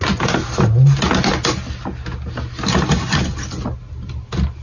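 Crinkling of a paper substrate bag with irregular small clicks as it is handled and dug through, busiest for the first four seconds.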